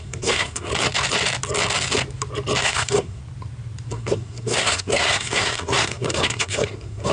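A hand-held bundle of dry grasses, sagebrush bark and juniper bark being crunched, pulled apart and reshaped, making dense dry rustling and tearing. It comes in two runs of about three seconds each, with a short lull between them.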